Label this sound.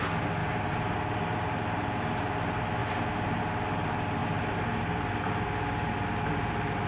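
room tone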